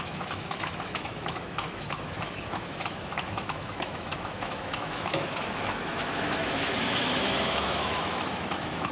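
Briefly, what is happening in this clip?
A pair of carriage horses' hooves clip-clopping steadily on a paved street.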